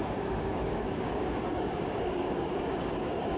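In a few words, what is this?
subway train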